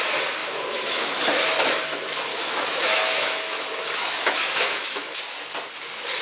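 Automatic vertical packing machine running: a steady mechanical clatter with occasional sharp clacks and, twice near the middle, a short steady whine.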